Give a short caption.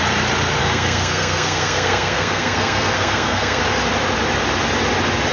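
JR Shikoku 2700 series diesel railcar's engines running steadily as the train moves past along the platform.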